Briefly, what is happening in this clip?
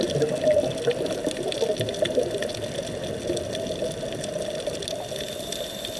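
Muffled underwater gurgling and rushing of a scuba diver's exhaled bubbles, heard through the camera's housing, swelling and fading a couple of times, with a few sharp clicks.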